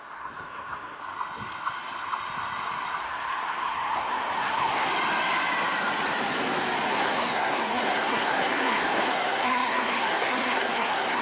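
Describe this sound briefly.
An electric-hauled Indian Railways express passenger train approaches and passes close by at speed.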